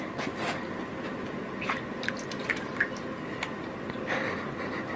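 Small dog playing in a shallow basin of water: faint, irregular small splashes and drips, roughly one every half second.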